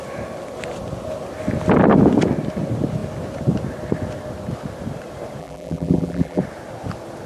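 .30-06 rifle shot heard as a single dull boom about one and a half seconds in, over wind on the microphone, with a few small ticks after it.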